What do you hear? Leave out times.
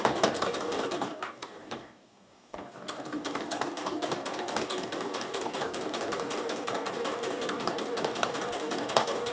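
Janome electric sewing machine stitching a straight quilting seam through fabric and batting, a fast steady run of needle strokes.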